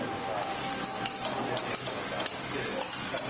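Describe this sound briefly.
Hiroshima-style okonomiyaki frying on a flat iron griddle with a steady sizzle. Metal spatulas scrape, tap and clink against the griddle again and again as the cook shapes and flips the pancakes.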